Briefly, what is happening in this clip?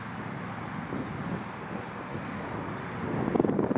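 Thin, high whine of a Parkzone UM P-51D's small electric motor and propeller, wavering up and down in pitch as the plane flies around. Wind rumbling on the microphone in gusts is the louder sound.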